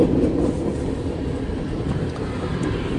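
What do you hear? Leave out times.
CSX mixed freight train's cars, including tank cars, rolling past a grade crossing: a steady rumble of wheels on rail with clickety-clack, heard from inside a car.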